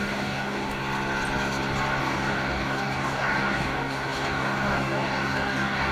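A 1961 Hall T-bar surface lift running, giving a steady mechanical hum from its drive machinery.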